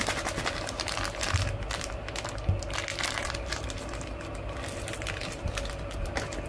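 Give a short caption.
Plastic wrapper crinkling and tearing as the packed toy is pulled out of an opened Cadbury Gems surprise ball.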